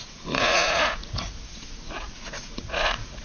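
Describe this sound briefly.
Cornstarch powder being chewed close to the microphone, giving squeaky crunches. Each bite comes as a separate crunch: a few strong ones and some smaller ones in between.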